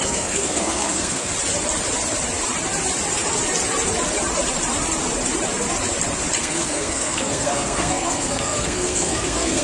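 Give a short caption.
Heavy monsoon rain pouring down steadily: a dense, even hiss of falling water with scattered ticks of drops.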